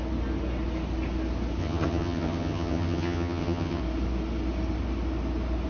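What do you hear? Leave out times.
Steady low rumble and drone inside a Metrolink commuter-train passenger car rolling along, with a constant humming tone over the running noise.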